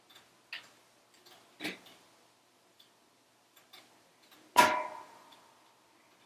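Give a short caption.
Wood fire in a wood-burning stove crackling, with scattered, irregular sharp pops.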